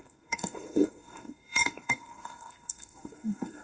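An eating utensil clinking and scraping against a food tray, with a few short sharp clinks. The loudest comes a little under two seconds in.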